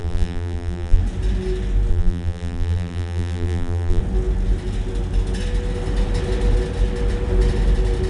This a desolate spot, army firing ranges on grey shingle banks that reach to the power station. There is a metal fence with occasional steel gates bearing warning signs of danger to life, noise, unexploded ordinance. Red flags fly to let you know when the ranges are being used. The wind often blows and today is strong enough to make the wire of the gate rattle and sing eerily. 24/07/2021
England, United Kingdom, July 2021